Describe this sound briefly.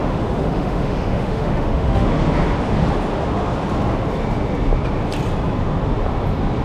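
Steady rumble of vehicle traffic.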